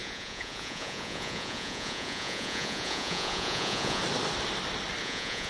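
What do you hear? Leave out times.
Black Sea surf breaking and washing over a pebble-and-boulder beach: a continuous wash of water that swells louder several times as bigger waves come in.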